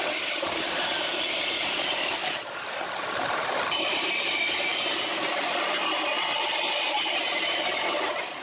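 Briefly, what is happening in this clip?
Abrasive cut-off saw cutting steel box tubing, its wheel grinding through the metal over a steady motor whine.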